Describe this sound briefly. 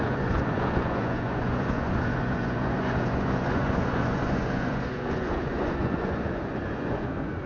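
Motorcycle engine running under way, with wind and road noise rushing over the microphone.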